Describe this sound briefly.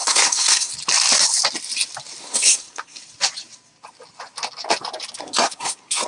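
Baseball card hobby box being torn open by hand and its foil card packs handled: irregular crinkling and tearing of cardboard and foil wrappers with short pauses.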